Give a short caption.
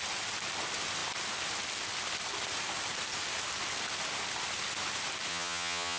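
Steady rain falling, an even hiss with a few sharp ticks standing out.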